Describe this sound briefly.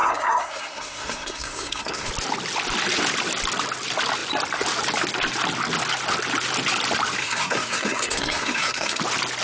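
Dogs wading and splashing in a plastic kiddie pool, the water hissing and sloshing steadily.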